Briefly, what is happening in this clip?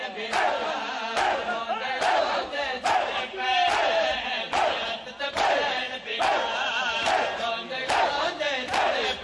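A large crowd of male mourners performing matam.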